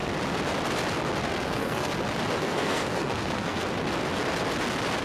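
Steady, loud rush of wind and wheel noise from a passenger express running at about 130 km/h while it crosses a freight train of open wagons on the adjacent track, with wind buffeting the microphone and a few faint clicks from the rails.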